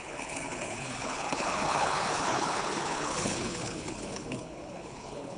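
Model train running on the layout track: a rolling, whirring noise that grows louder, peaks about two seconds in as it passes close, then fades.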